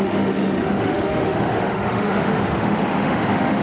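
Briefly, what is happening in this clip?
Avro Vulcan's four Rolls-Royce Olympus turbojet engines in flight, a loud, steady jet noise.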